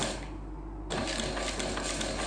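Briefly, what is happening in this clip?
Juki industrial sewing machine stitching a metal zip onto leather.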